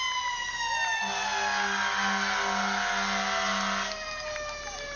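Fire ladder truck's siren wailing, its pitch slowly falling as it winds down. About a second in, a long air-horn blast sounds over it for about three seconds.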